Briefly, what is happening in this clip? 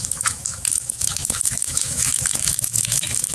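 Tadka sizzling in hot oil in a small steel tempering pan.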